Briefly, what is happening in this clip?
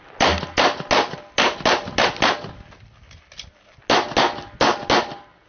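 Pistol fired in rapid strings.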